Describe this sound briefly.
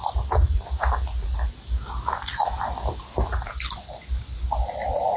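Close-miked mouth chewing a soft cream-filled donut, with irregular small wet clicks and smacks and a few louder ones.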